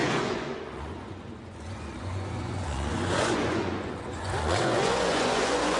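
Monster truck's supercharged V8 revving hard in repeated surges, its pitch climbing sharply just after the start and again about four and a half seconds in, as the truck launches and rears up on its back wheels.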